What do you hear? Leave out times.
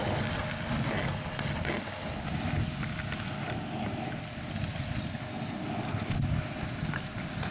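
VonHaus 800W ash vacuum running steadily while its crevice nozzle sucks wood ash and cinders out of a log burner's firebox, the motor's drone overlaid with constant crackling and rattling as debris is pulled up the hose.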